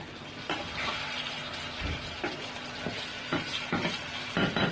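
Food frying and sizzling in a hot pan while being stirred, the utensil clicking and scraping against the pan, with a quick run of clicks near the end.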